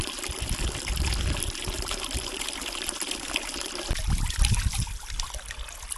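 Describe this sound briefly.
Water pouring and splashing in a continuous trickle while hands and face are washed.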